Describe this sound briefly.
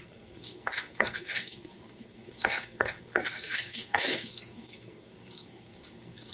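Pencil writing on paper: faint, irregular scratchy strokes with pauses between them, and a few sharper ticks.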